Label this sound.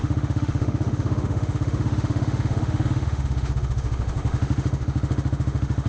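motorcycle engine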